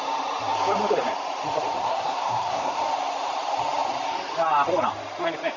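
Hair dryer blowing at full power, a steady rush of air with a thin, constant whine running through it.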